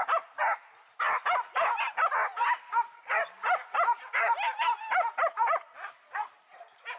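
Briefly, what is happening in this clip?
A pack of hunting dogs barking and yelping on a wild boar hunt.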